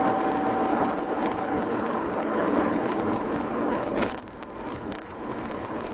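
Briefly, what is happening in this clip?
Steady road noise of a moving car heard from inside the cabin: tyre and engine hum.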